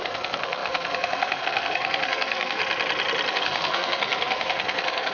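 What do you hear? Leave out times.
Mercury F5 5 hp single-cylinder four-stroke outboard engine running steadily with its cowling off, the powerhead exposed.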